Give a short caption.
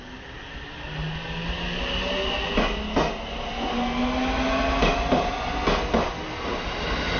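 A JR Central 313 series electric train pulling out of the station.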